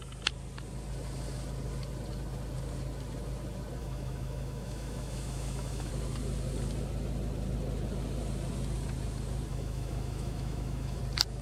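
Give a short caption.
Honda EK9 Civic Type R's 1.6-litre B16B four-cylinder, fitted with a Fujitsubo exhaust manifold and muffler, idling steadily, heard from inside the cabin.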